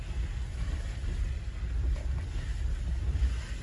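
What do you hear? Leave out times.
Jeep Gladiator driving slowly over a wet, rutted dirt road, heard from inside the cab: a steady low rumble of engine and tyres.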